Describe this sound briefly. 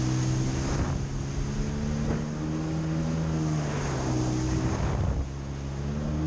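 2000 Sea-Doo GS personal watercraft's two-stroke engine running low at idle with water and wind noise.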